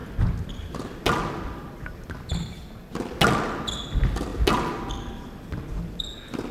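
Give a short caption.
A squash rally: the ball smacks off the rackets and the walls of a glass court in quick, irregular succession, each hit echoing in the hall. Short high squeaks of court shoes on the wooden floor come between the hits.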